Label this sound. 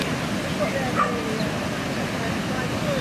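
cygnet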